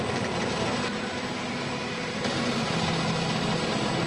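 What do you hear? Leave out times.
Grape-processing machinery running steadily at the crush pad: the sorting table and conveyor under the destemmer give a continuous mechanical whirr and rattle. The level shifts a few times.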